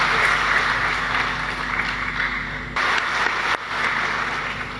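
Audience applauding, the clapping slowly dying down toward the end.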